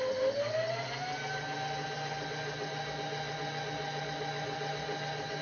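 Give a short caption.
Milling machine table power feed motor whining steadily as it drives the table along.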